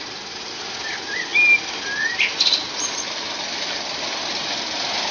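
Songbirds chirping, a few short calls and quick glides from about a second in, over a steady hiss that grows louder near the end as a Gauge 1 live steam locomotive, an ASTER SNCF 140C 2-8-0, draws closer.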